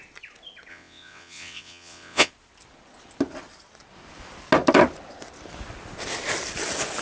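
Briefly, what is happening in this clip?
Plastic food packaging crinkling and tearing in irregular bursts as a bacon packet is opened and handled, with a few sharp clicks.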